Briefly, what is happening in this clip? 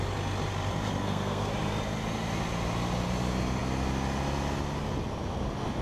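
Motorcycle engine running at road speed under heavy wind rush on the microphone, its note rising several times as it accelerates.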